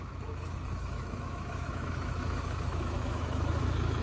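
Mahindra Thar 4x4's engine running under load as it crawls up an off-road slope, a steady low rumble that grows louder as the vehicle comes closer.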